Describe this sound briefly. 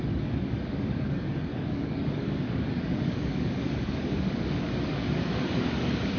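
Sydney Trains C set stainless-steel double-deck electric train departing and running past at close range, its wheels and running gear making a steady rumble.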